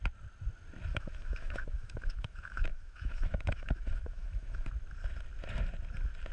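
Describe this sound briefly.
Mountain bike riding down a gravel trail, heard from a camera mounted on the bike: a constant low rumble with frequent sharp knocks and rattles as the wheels hit bumps, over a steady high buzz.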